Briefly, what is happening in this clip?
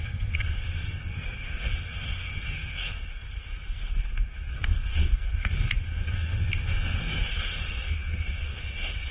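Snowboard sliding and carving over snow, a hissing scrape that swells and fades with each turn, over a steady low rumble of wind on the camera microphone. A few sharp clicks come through late on.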